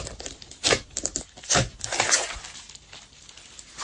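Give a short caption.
Hands squishing, stretching and pressing slime, making irregular sticky clicks and pops from trapped air. The sounds come in clusters, with a couple of brief pauses.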